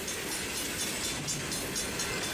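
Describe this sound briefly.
Norfolk Southern mixed freight train's cars rolling through a grade crossing with a steady rumble and clickety-clack of wheels over the rails. The crossing bells ring in a fast, even rhythm throughout.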